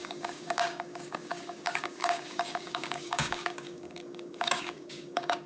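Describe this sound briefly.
Hand screwdriver driving screws into a plastic dishwasher drain pump housing, with irregular clicks and short scrapes from the tool and the plastic pump parts being handled.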